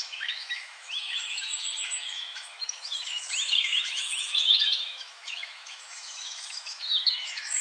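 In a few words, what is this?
birds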